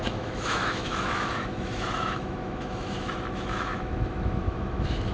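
Plastic toy dump truck and toy front loader pushed by hand through coarse sand, scraping in several short strokes, with a low rumble building about two-thirds of the way through.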